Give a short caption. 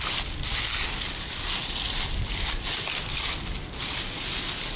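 Footsteps crunching and scuffing through dry fallen leaves in uneven steps, with rustling of the leaf litter.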